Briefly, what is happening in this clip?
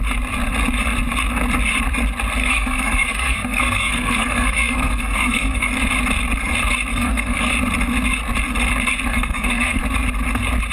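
Steady, loud rumble and rattle of a bike-mounted action camera riding a dirt trail, the tyres running over the ground and the mount shaking, with wind on the microphone.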